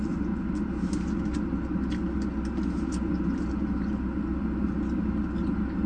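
Steady low rumble of a parked car's idling engine, heard from inside the cabin, with faint clicks of someone chewing food.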